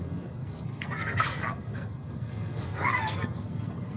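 Two short, high animal calls about two seconds apart, the first a little longer and louder, over a steady low background rumble.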